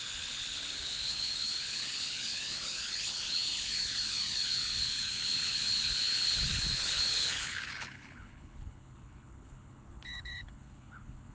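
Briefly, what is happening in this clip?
Syma X5C mini quadcopter's four small brushed motors whining at a high pitch, with a wavering, shifting tone as it moves about near the ground. The whine grows louder.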